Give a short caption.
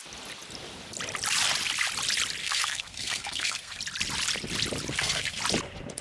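Choppy seawater splashing and sloshing against a camera held at the water's surface.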